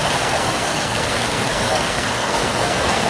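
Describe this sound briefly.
Steady rush of water pouring from a discharge outlet on a moored cargo ship's hull and splashing into the harbour water among the ice, with a low hum beneath.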